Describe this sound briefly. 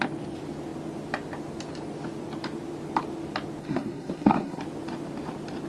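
Irregular small clicks and taps of a screwdriver working the fixing screws of a plastic wall switch plate as it is screwed onto its mounting box, over a faint steady hum.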